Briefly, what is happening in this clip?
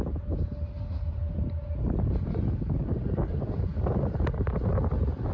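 Diesel-led freight train approaching and rolling past, a low steady rumble, with wind buffeting the microphone.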